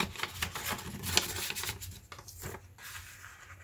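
Paper rustling and crinkling as a paper popcorn-bag pocket and a tag in a junk journal are handled, with a busy run of quick crackles in the first two seconds that thins out after.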